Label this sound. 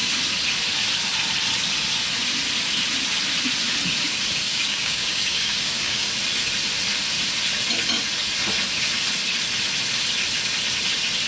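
hiss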